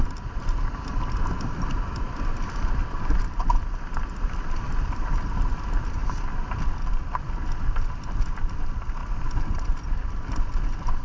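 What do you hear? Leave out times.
Electric bike riding over a dirt and gravel path: the bike rattles and the tyres crunch with many small clicks, over a heavy low rumble of wind on the microphone and a steady high whine from the electric motor.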